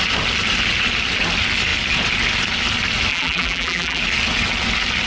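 Boneless chicken thighs frying in oil in a skillet: a steady sizzle.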